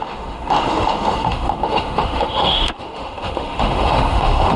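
Irregular knocks, clicks and rustling from rescue crews working on a car body and cabin, with one sharp snap about two and a half seconds in.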